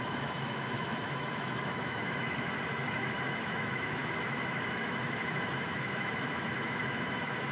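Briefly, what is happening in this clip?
John Deere 6430 tractor's diesel engine working under load on a PTO dynamometer.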